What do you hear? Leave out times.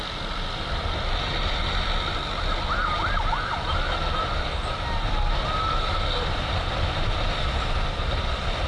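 Wind rushing over the microphone and a motor scooter running along the road.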